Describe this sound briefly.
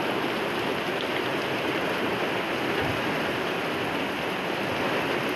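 Heavy typhoon downpour, rain pouring steadily as an even hiss.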